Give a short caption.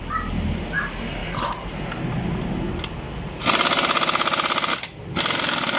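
Impact wrench hammering on a scooter's rear axle nut to loosen it. There are two bursts of rapid rattling.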